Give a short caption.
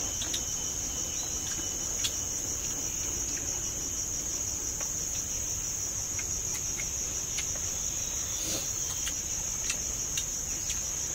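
Insects chirring in a steady high-pitched chorus, with a few faint ticks scattered through.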